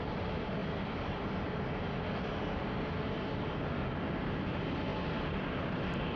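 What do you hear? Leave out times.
Passenger aircraft's engines running.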